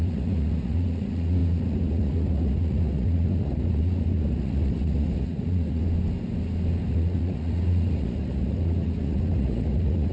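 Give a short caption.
Steady low rumble of a 1998 Sea Ray 330 Sundancer cruiser running under power at an even cruising speed, engines and passage through the water blended into one drone with no changes in pace.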